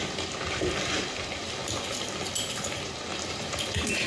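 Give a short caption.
Movie soundtrack of steady rain with a few sharp clicks and knocks, played through a home theater speaker system and picked up by a phone microphone.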